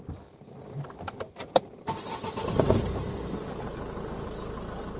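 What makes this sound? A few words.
car engine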